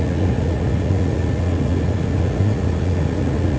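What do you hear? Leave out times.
Steady low electric hum with an even hiss, from a running electric appliance.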